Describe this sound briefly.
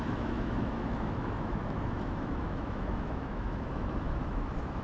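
Steady road traffic on a busy city street.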